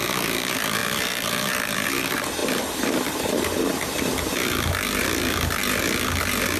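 Electric mixer running, its beaters whipping green-coloured whipped cream (chantilly) in a metal bowl to fix cream that has turned porous and full of air. The motor stops right at the end.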